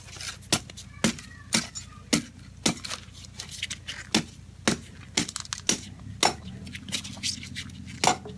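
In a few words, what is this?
coconut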